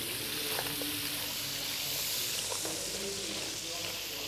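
Oil sizzling in a frying pan with crab claws, shallots and garlic in it: a steady hiss.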